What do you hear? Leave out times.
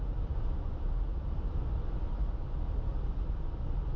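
Steady rush of tyre and wind noise inside a Tesla Model 3's cabin under hard acceleration from about 70 to over 100 mph. The noise is heaviest in the low end, with no engine note and no change in pitch.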